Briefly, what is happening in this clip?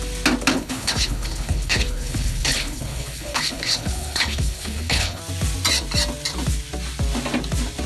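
Metal spatula scraping and knocking against an aluminium wok while stir-frying fried rice.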